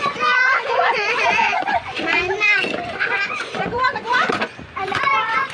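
A crowd of children's and adults' voices shouting and chattering over one another, several high-pitched voices at once with no single clear speaker.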